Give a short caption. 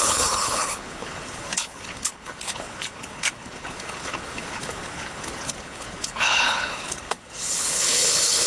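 Metal camping cookware and utensils clinking and scraping as noodles are tipped from a stainless steel cup into a pot of stew and rice is scooped with a wooden spoon. Irregular sharp clicks throughout.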